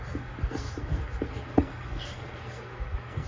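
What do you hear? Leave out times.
Pencil writing by hand on paper.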